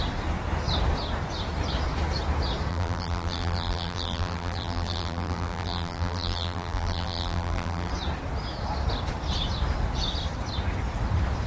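Many small birds chirping in short, quick notes, several a second, over a steady low rumble.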